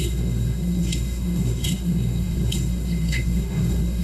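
About five faint, short clicks spread over a few seconds as a steel gauge block is handled and set under the stylus of a dial test indicator on a steel plate, over a steady low hum.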